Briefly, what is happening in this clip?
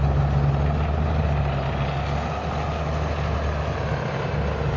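Caterpillar 289C2 compact track loader's diesel engine running after start-up. Its engine note steps up and down several times as the loader arms are raised and the machine drives off on its tracks.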